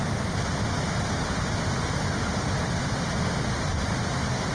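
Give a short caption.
Steady rushing noise with a low, uneven rumble underneath.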